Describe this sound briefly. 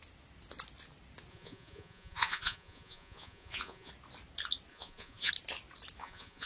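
Budgie nibbling at the tip of a plastic pen.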